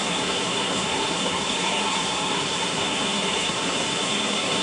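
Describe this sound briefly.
Eurocopter EC120 Colibri's turboshaft engine and rotor running on the ground, heard from inside the cabin: a steady rushing whine whose tones rise slowly in pitch as the engine and rotor spool up before takeoff.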